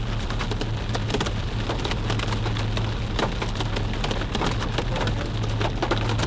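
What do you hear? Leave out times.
Heavy rain and hailstones pelting a moving vehicle: a steady downpour hiss over a low road drone.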